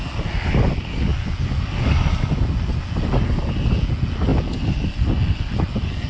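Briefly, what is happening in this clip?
Wind buffeting a bike-mounted camera microphone over the rumble of knobbly e-mountain-bike tyres rolling on tarmac, with many small knocks and rattles from the bike.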